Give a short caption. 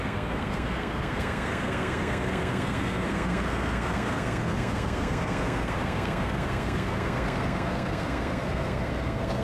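Street traffic.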